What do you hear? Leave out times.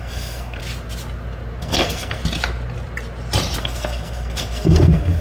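Scattered handling sounds at a table: a paper napkin rustling as hands are wiped, and a few short knocks.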